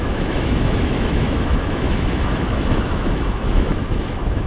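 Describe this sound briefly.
Wind buffeting the microphone of a camera on a tandem paraglider in flight: a continuous, gusty low rushing.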